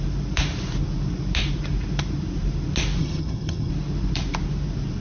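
About six short, sharp clicks of fingers and nails on the AGM A8 rugged phone's casing and edge as it is handled. They are spread irregularly, and the loudest comes about three seconds in.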